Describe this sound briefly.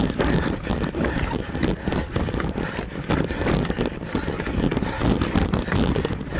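Mountain bike ridden over rocky ground: tyres and frame rattle with many irregular knocks over a steady rumble of wind on the microphone.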